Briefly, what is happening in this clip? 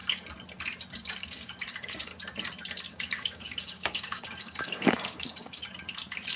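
Kitchen knife mincing pickled plum and shiso on a plastic cutting board into a paste: quick, irregular light taps of the blade on the board.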